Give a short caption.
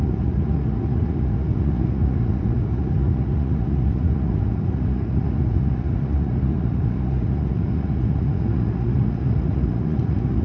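Airliner turbofan engine and rushing airflow heard from inside the cabin beside the engine in flight: a loud, steady low roar with a faint hum above it.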